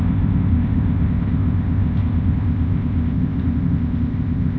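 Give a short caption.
Old pickup truck driving, heard from inside the cab.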